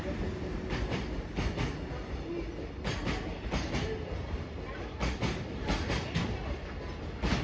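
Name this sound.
freight train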